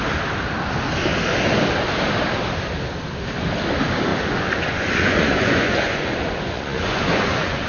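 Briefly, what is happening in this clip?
Beach ambience.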